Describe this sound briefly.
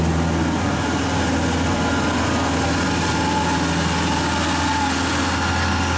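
Kubota DC-70 combine harvester's diesel engine running steadily at working revs while the machine harvests rice.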